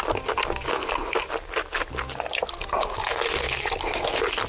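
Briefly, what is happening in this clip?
Close-miked biting and chewing of crispy fried chicken: a dense run of crackling crunches from the fried breading, with louder crunches at each fresh bite, several times over.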